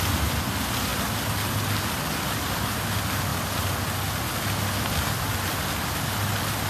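Small fountain jets spraying into a shallow pool: a steady hiss of splashing water, with a low rumble underneath.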